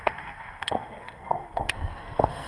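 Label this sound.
firecrackers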